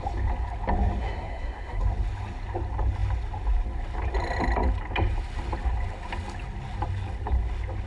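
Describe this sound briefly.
Wind buffeting the microphone and water rushing past the hull of a small racing keelboat under sail, with a few sharp knocks.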